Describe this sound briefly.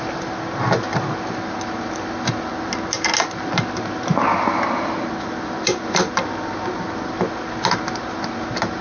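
Scattered sharp clicks and taps of a camcorder and its plastic mount being handled and fitted onto a flat steel plate holder.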